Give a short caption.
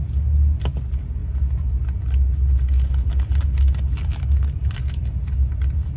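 Clear plastic parts bag being handled and opened.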